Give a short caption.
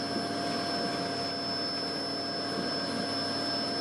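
Vacuum running steadily with a constant high whine, its hose sucking honeybees off the comb of a colony inside a wall cavity.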